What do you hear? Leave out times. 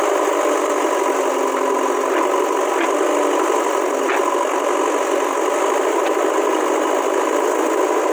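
Diesel engine of heavy earthmoving equipment running steadily.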